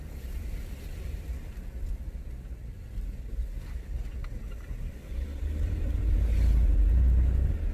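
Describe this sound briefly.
A car driving on a mountain road.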